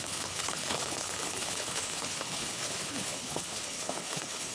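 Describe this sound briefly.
Steady rain falling, with scattered sharp drops striking close to the microphone at irregular intervals.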